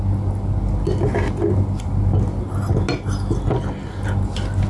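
Spoon clinking and scraping against a ceramic plate, a handful of separate sharp clinks, over a steady low hum.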